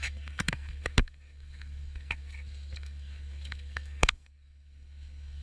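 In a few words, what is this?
boat motor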